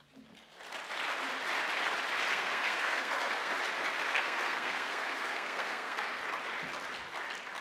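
Audience applauding. It starts about half a second in, holds steady for several seconds, then dies away near the end.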